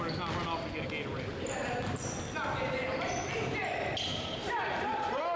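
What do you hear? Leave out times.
Basketball bouncing on a hardwood gym floor during play, with short high-pitched sneaker squeaks and indistinct voices of players and onlookers echoing in a large hall.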